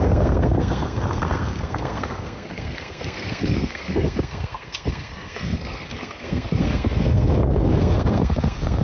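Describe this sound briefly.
Wind rushing over the microphone and water washing along the hulls of a Hobie 16 catamaran under sail.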